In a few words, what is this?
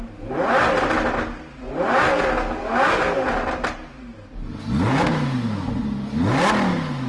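car exhaust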